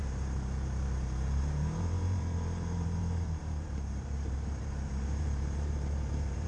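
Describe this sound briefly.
Side-by-side UTV engine running under way, heard from inside the cab.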